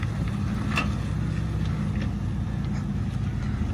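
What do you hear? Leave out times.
Toyota 4Runner engine working under load as the truck crawls up a sandy dirt mound.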